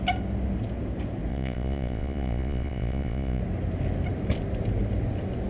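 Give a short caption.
Trials bike landing on concrete.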